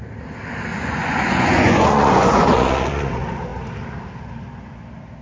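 A vehicle passing at speed: road and tyre noise that swells to a peak about one and a half seconds in, then fades away.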